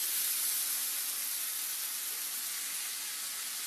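Mango pieces with onion and tomato sizzling in hot oil in a kadai: a steady frying hiss that fades slightly.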